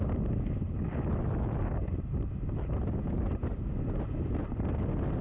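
Strong wind buffeting the microphone at the bow of a speeding motorboat, a steady loud rush with water splashing at the hull on choppy sea.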